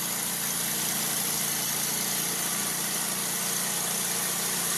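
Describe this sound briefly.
Wood-Mizer LT15 portable bandsaw mill running steadily: its engine note under a loud, even hiss as the band blade saws along a squared log.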